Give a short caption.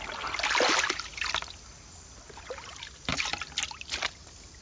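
Water splashing and trickling as a wet umbrella fish trap net is handled and lifted in shallow river water, coming in irregular bursts with quieter stretches between.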